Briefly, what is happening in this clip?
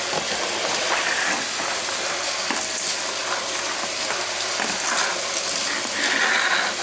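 Red stick vacuum running steadily with its floor head passing over a hardwood floor, sucking up scattered spilled dirt and debris that crackles and rattles as it goes up the wand.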